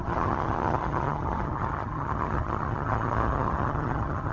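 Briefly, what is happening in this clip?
G-Moto Cross X Pro 125 cc fuel-injected moped riding along with its engine running, mixed with steady wind and road noise on the onboard microphone. The sound is loud and even throughout, with the engine note drifting only slightly.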